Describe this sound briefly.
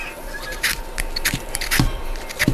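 Y-shaped vegetable peeler scraping the skin off a raw potato in a quick, irregular series of short strokes.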